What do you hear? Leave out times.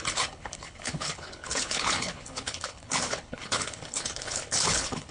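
Plastic candy packaging crinkling and rustling as it is handled, with many irregular sharp crackles.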